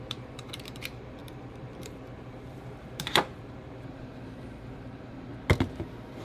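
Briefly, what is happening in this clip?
Ice cream noodle press motor whining steadily as it pushes vanilla ice cream out through its die as noodles, its pitch sinking slowly.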